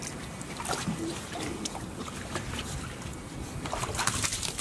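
Shallow water splashing and sloshing as golden retriever puppies scramble about in it, with many short scrapes and knocks, busier toward the end.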